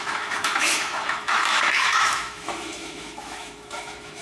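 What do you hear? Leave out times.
Plastic treat-puzzle dog toys being nosed and pawed, knocking and sliding on a tiled floor: an irregular run of clacks and rattles.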